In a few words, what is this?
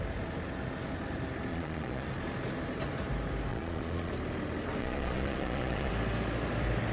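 telehandler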